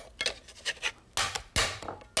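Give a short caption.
Chinese cleaver slicing raw lamb and knocking on a wooden cutting board: about a dozen sharp, irregularly spaced knocks.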